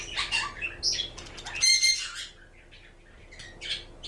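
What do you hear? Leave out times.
Pet parrotlets squawking and chirping.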